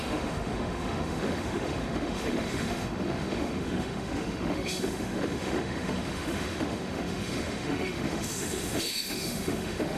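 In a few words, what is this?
freight train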